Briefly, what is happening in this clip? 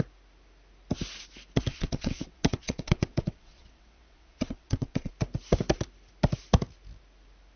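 Typing on a computer keyboard: quick runs of key clicks in three bursts with short pauses between them.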